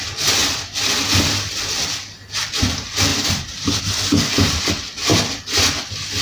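Thin plastic bin liner rustling and crinkling as it is handled and fitted over the rim of a kitchen trash bin, with a few sharper crackles.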